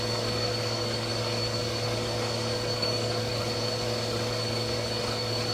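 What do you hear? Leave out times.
Vacuum cleaner motor running steadily with a high whine.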